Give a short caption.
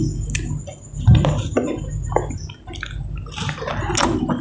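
Close chewing of a woman eating rice by hand, heard as many short, irregular mouth clicks.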